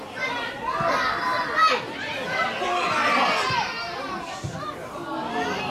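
Several overlapping high-pitched voices shouting and calling during a women's football match, with a sharper loud moment about one and a half seconds in.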